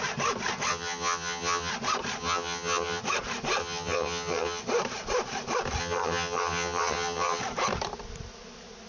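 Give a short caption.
Hand sawing through wood.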